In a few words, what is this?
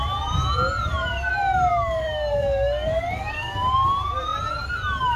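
siren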